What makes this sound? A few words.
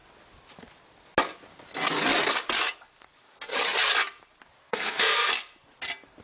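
snow shovel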